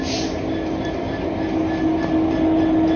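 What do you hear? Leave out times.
Class 66 diesel locomotive's two-stroke V12 engine working hard as it hauls a freight train away from a stand, passing close by at low speed with a loud thrash.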